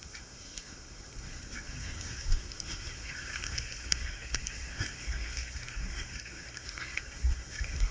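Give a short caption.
Water lapping and gurgling against a waterproof action camera at the surface of the water.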